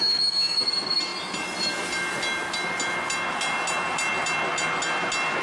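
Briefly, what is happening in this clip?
Metrolink commuter trains running past on the rails with wheel noise throughout.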